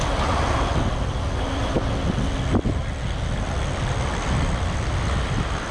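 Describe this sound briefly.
Steady wind rumble on the action camera's microphone, mixed with tyre and road noise, as a SUPER73 RX e-bike rides along a city street.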